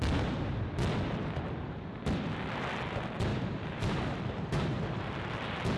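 Aerial firework shells bursting in quick succession, a sharp bang every half second to a second, each fading out in a rolling echo.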